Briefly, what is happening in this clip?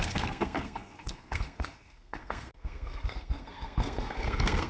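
Mountain bikes riding over a rooty dirt trail: tyres scrabbling on dirt and roots, with the frames and chains rattling over the bumps.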